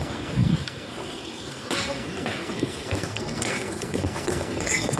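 Irregular knocks and metallic clinks from a horse logging team at work, hooves and harness chains, with a sharper knock about two seconds in and another near the end.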